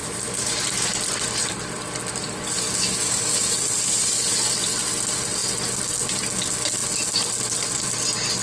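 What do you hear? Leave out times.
Tilapia pieces frying in hot oil in a non-stick wok, a steady sizzle throughout.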